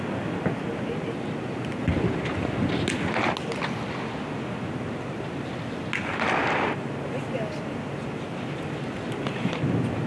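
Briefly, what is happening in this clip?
Baseball stadium ambience with crowd chatter, broken by several sharp pops of pitched baseballs hitting the catcher's mitt.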